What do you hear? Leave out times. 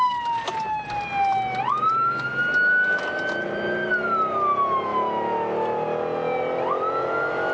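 Emergency vehicle siren wailing from the responding vehicle. Each cycle jumps up quickly, holds briefly.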